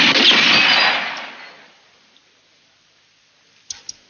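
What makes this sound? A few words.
gunshots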